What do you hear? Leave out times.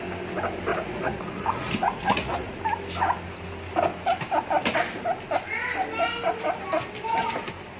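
Two Abyssinian guinea pigs chewing lettuce and cucumber.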